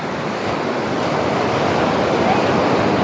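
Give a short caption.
Ocean surf breaking on a sandy beach.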